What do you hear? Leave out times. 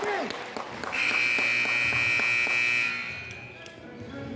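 Basketball game in a gym: a ball dribbling and sneakers squeaking on the hardwood under players' and spectators' voices.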